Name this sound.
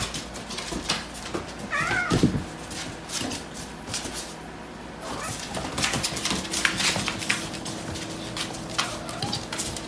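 cat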